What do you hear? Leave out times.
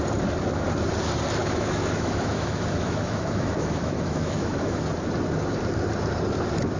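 A Southerly 95 sailboat's engine running steadily under way, mixed with wind on the microphone and the rush of water as the hull moves through a choppy sea.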